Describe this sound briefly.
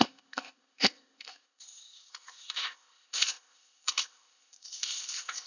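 Unboxing handling sounds: a string of sharp clicks and taps as a smartphone box is opened and the phone handled, with short crackling stretches of plastic protective film being peeled.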